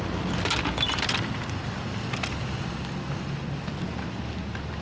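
A bicycle rattling on rough ground, with a short burst of metallic jingling clicks about a second in, over a steady low drone.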